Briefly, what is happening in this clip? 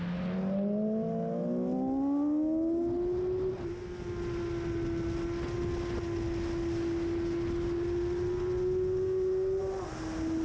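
BMW S1000RR inline-four sportbike engine running hard on track under a constant rush of wind. Its pitch sags.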